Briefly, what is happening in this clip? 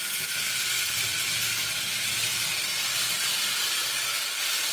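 Märklin H0 model steam locomotive running steadily around the track, pulling three freight wagons: its small electric motor and gears whir while the wheels run on the rails.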